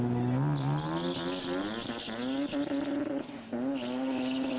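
A drag-racing street car launching from the start line, its engine revving hard and climbing in pitch, with a brief drop for a gear change about three and a half seconds in before it pulls again.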